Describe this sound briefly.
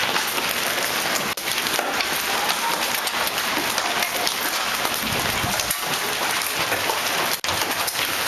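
Hail and heavy rain pelting down: a steady, dense patter of many small hits on roofs, cars and the ground.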